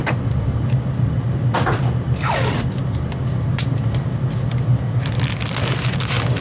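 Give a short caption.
Clear plastic water-soluble stabilizer film crinkling and rustling as hands smooth it flat, with blue painter's tape pulled and torn off the roll in sharp rips to tape it down. A steady low hum runs underneath.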